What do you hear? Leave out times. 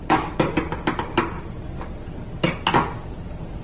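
Metal spoon clinking and tapping against a glass bowl while stirring a melted-butter, garlic and parsley mixture, in irregular single taps.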